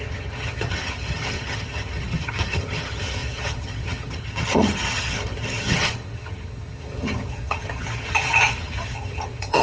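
Rubber-gloved hands wiping bathroom fixtures, soft rubbing with small knocks and a sharp click about five seconds in. Near the end comes a loud clatter of several hard knocks as the toothbrush cup is handled in its wall-mounted ring holder.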